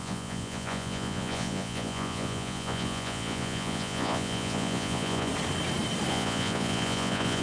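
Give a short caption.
Small narrow-gauge steam train running.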